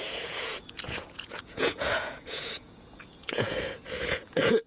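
Eating noises from a man eating spicy shellfish salad. It opens with a long hissing breath lasting about a second, then short irregular chewing and mouth noises and quick breaths, with a couple of sharper ones near the end.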